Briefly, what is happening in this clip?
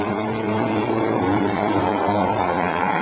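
Several junior speedway motorcycles racing together, their engines running hard in a steady, overlapping drone whose pitches waver up and down.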